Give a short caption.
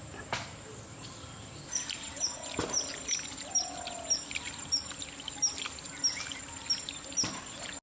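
Water sloshing and trickling as chicken intestines are rinsed by hand in a steel plate dipped in pond water, with a few sharp splashy knocks.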